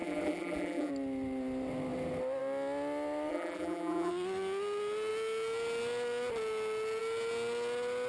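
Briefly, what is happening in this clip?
A racing superbike's engine heard onboard at track speed.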